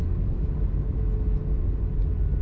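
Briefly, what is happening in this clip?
Car driving along a street, heard from inside the cabin: a steady low rumble of engine and tyres.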